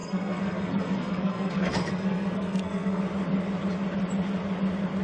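DE10 diesel-hydraulic locomotive's V12 diesel engine running with a steady low drone during shunting, with a faint knock about two seconds in.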